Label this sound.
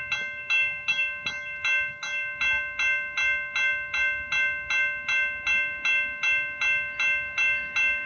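crossing bell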